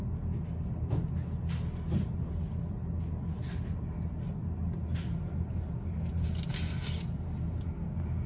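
Steady low background hum, with a few faint clicks and a short brighter rustle about seven seconds in, typical of small handling noises around the wire leads and clips.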